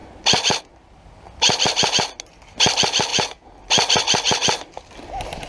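Airsoft rifle firing in rapid bursts at about ten shots a second: a quick pair about half a second in, then three bursts of six or seven shots each, stopping about four and a half seconds in.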